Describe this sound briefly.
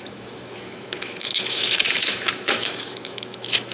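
Pages of a spiral-bound paper booklet being turned and pressed flat by hand.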